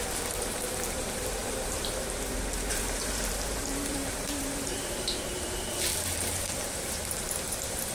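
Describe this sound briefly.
Moong dal pakora batter deep-frying in hot oil in a kadai.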